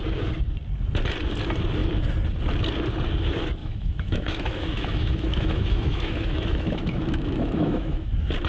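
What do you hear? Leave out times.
Rocky Mountain Thunderbolt mountain bike ridden fast down a dirt jump trail, heard from a GoPro Hero 7 Black on the bike: constant wind rush on the microphone over tyres rolling and scrabbling on hard-packed dirt and the bike rattling, with a few brief lulls and an on-and-off hum.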